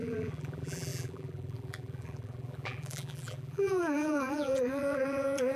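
A person humming a drawn-out 'mmm' while chewing a jujube: a short hum at the start, then a louder, long one about three and a half seconds in that drops slightly in pitch and wavers as it holds. A steady low motor hum runs underneath, with a few light clicks.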